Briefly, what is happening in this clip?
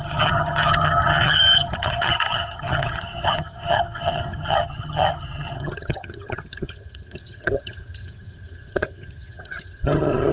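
Underwater sound picked up through a diving camera's housing while a speared fish is fought on the line: a constant low rumbling water noise with many knocks.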